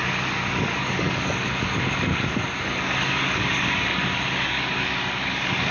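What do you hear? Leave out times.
Heavy truck's diesel engine idling steadily up close, with a few short louder surges of noise over it.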